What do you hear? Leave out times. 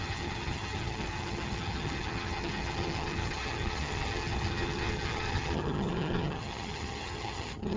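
Borewell drilling rig running: a loud, steady machine din with a constant low hum, broken by a few brief dips.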